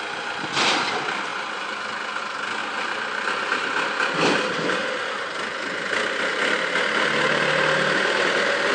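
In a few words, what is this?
telehandler engine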